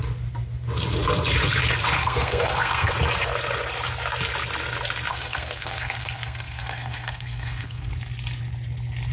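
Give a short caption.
Lichen dye bath poured from an enamel pot through a stainless mesh strainer into a pot below.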